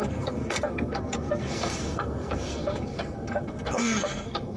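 Steady low rumble of an HGV's diesel engine and road noise inside the lorry's cab while driving. A light ticking sounds about four times a second.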